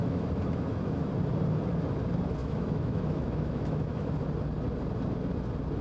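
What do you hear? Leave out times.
Steady engine drone and road noise heard from inside a moving tour bus.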